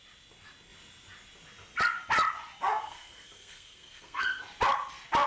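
Small dog barking excitedly in two quick runs: three sharp barks about two seconds in, then another three or four a couple of seconds later.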